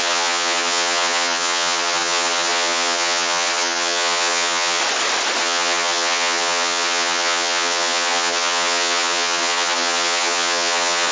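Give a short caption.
Steady rain falling: an even, unbroken hiss, strongest in the high range, with no thunder or other distinct sounds.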